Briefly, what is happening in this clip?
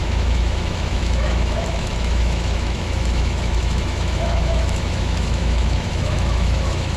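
Stove burner running under a wok of frying rice noodles: a steady low rumble with a faint hiss.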